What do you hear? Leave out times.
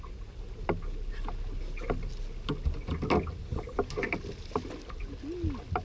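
Irregular knocks and thumps on a bass boat's deck as a freshly caught bass is landed and handled.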